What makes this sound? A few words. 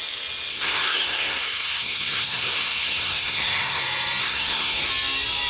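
power saw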